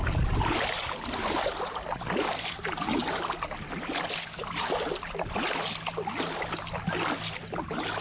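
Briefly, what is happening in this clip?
Kayak paddle strokes: the blades dip and pull through shallow water with repeated splashes and drips, close to the microphone.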